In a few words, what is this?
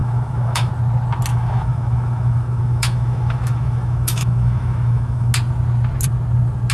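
torque wrench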